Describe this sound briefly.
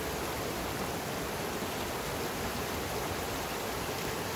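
Rushing water of a small mountain river, a steady hiss.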